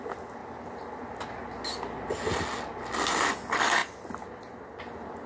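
Foil drink pouch with a straw being handled, giving two short, noisy crinkling bursts near the middle along with a few faint clicks.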